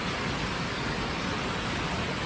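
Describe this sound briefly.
Waterfall's falling water making a loud, steady rush.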